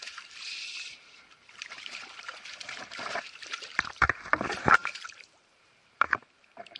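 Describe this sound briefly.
Water trickling and splashing in a small creek, coming and going in short stretches.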